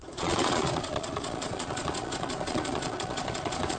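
Electric home sewing machine starting about half a second in and stitching at a steady pace, a fast, even run of needle strokes as it sews a seam in flannel.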